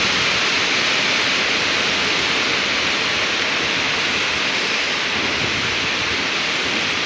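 A storm's steady, even rushing hiss.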